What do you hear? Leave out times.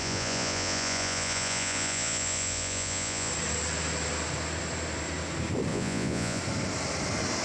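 Heavily loaded light diesel trucks passing close by: a low, steady engine note with tyre and road noise that swells as one truck goes past.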